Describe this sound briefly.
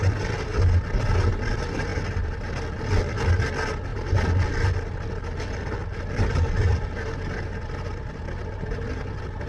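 Motorcycle engine running at road speed, with wind buffeting the helmet-mounted microphone in irregular low gusts.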